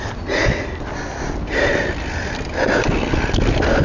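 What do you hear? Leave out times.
Rocky Mountain Element C50 full-suspension mountain bike ridden over rough dirt singletrack. Tyre noise runs steadily under irregular heavy thumps and rattles as the bike takes bumps and roots.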